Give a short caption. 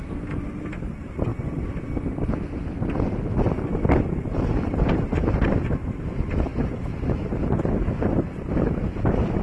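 Segway's electric drive motors whining, the tone rising slowly as it picks up speed, under wind buffeting the microphone.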